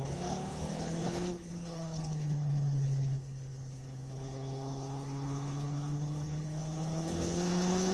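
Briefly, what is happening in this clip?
Ariel Atom engine under hard acceleration from the open cockpit, climbing out of a corner and up a straight. The note rises steadily, drops sharply at two quick upshifts, holds at high revs.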